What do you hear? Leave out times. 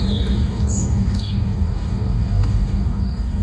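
Small birds chirping in short, scattered calls over a steady high-pitched insect drone and a low background rumble.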